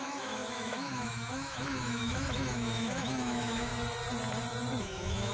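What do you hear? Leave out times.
Small quadcopter drone flying, its propellers giving a buzzing whine that rises and falls in pitch as it manoeuvres.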